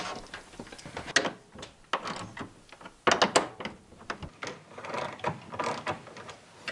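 Screwdriver work on the door hinge of a Norcold RV refrigerator: a run of small, irregular metal clicks and scrapes as the hinge screws are turned and the hinge is adjusted, with a cluster of sharper clicks about three seconds in. The hinge is drooping slightly and is being raised so the door latch catches better.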